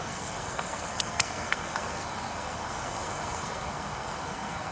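A few light clicks and taps of a Wicked Ridge NXT 400 crossbow being handled while an arrow is reseated, over steady low outdoor background noise.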